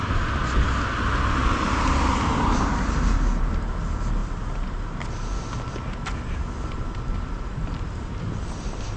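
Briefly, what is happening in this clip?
A car passing on the street beside the sidewalk.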